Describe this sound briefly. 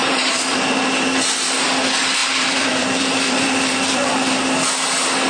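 Automatic steel wire mesh welding machine running, its resistance welding heads firing across the mesh with a dense, irregular clatter and hiss.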